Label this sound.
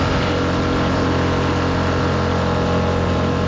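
outboard motor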